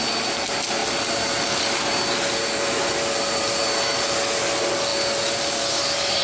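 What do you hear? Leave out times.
Vacmaster vacuum running steadily through its hose and wand along a hardwood floor: a rush of air with a steady whine.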